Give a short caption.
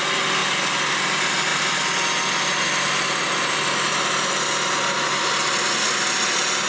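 Terex TS-14B twin-engine scraper's two-stroke Detroit Diesel 4-71 engines running steadily as the machine works close by.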